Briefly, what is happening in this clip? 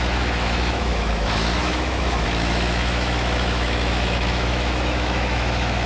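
Old tractor's engine running hard as the stuck tractor is worked free.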